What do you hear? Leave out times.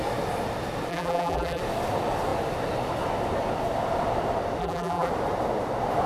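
Taipei Metro C381 train running through a tunnel, heard from inside the passenger car: a steady rumble and rail noise.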